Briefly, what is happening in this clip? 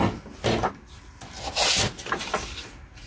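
Paper and a clear plastic quilting ruler being handled on a cutting mat: intermittent rustles, taps and clicks.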